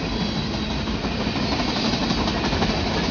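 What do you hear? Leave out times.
Freight cars of a train rolling past at close range.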